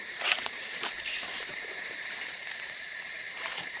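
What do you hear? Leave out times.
Steady shrill chorus of tropical forest insects, with scattered crackles and clicks of footsteps on dry leaf litter and a few short chirps.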